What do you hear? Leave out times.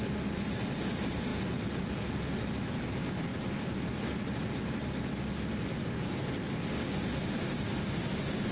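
Steady cabin noise of an Embraer E170 airliner on descent: the low rumble of its twin GE CF34 turbofan engines and the air rushing past the fuselage, with a faint steady whine above it.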